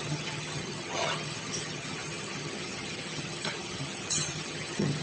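Chopped onion and ginger frying in coconut oil on a low flame, a gentle steady sizzle. A single sharp click nearly four and a half seconds in.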